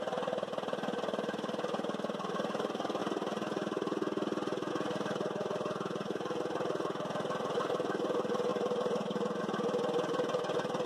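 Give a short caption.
A tractor-driven chaff cutter running at full speed while dry fodder stalks are fed in and chopped, with the tractor's engine under load: a loud, steady mechanical din with a constant hum.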